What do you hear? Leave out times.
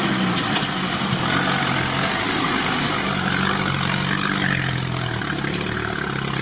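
Off-road 4x4's engine pulling under load through deep water and mud, its pitch rising and falling several times as the throttle changes, heard from inside the cabin.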